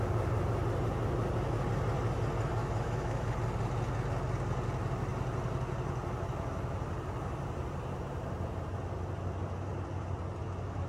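Diesel locomotive engine idling with a steady low hum, growing a little fainter in the second half.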